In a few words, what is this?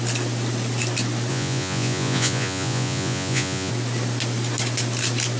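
trading cards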